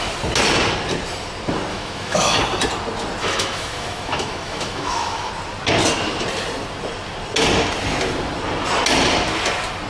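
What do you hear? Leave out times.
Leg extension machine's weights clanking as one-leg reps are lowered.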